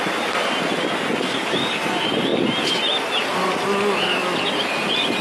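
Radio-controlled model plane's motor and propeller buzzing overhead, over steady gusty wind noise.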